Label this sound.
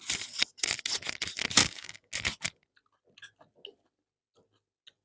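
chewing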